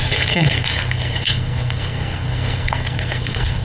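A house key picking at and cutting into the wrapping of a mail package: faint scattered scrapes and ticks, with one sharp click about one and a half seconds in.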